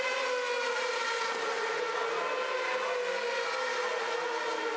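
600cc supersport racing motorcycle engine at high revs passing by, its pitch sliding gradually down as it moves away.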